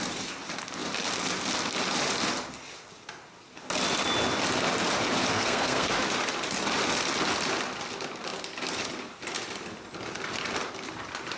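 Plastic shopping bag crinkling and rustling as laundry is pulled out of it and pushed into a front-loading washing machine, with a short lull about two and a half seconds in.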